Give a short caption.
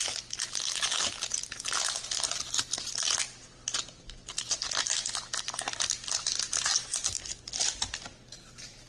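Foil Pokémon TCG booster pack wrapper being torn open and crinkled in the hands.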